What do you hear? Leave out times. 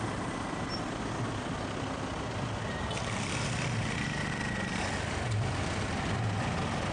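Road traffic.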